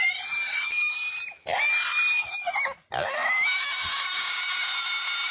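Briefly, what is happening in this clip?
Trapped wild boar squealing.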